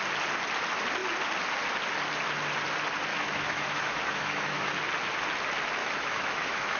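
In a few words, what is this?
applause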